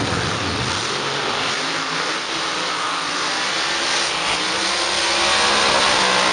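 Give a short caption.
A drag-racing funny car's engine at full throttle as the car launches down the strip.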